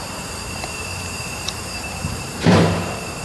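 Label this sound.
thump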